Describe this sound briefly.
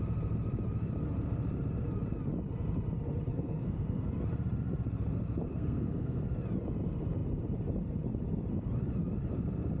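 Indian Scout motorcycle's V-twin engine running while cruising on the road, its note rising and falling several times with the throttle, over a steady low rush of noise.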